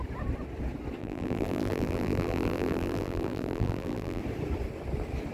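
Sea waves washing and breaking on the beach, swelling louder for a couple of seconds about one and a half seconds in, with wind buffeting the microphone.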